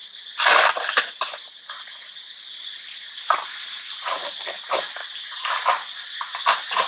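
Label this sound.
plastic crinkling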